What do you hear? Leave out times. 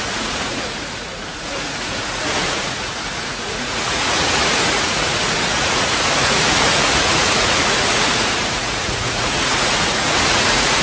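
Loud, steady hiss like static, with no howl or other pitched sound standing out.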